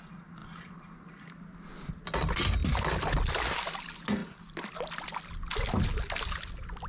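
Hooked smallmouth bass thrashing and splashing at the water's surface beside the boat. The splashing starts a little over one and a half seconds in, with sharp splashes about four and five and a half seconds in.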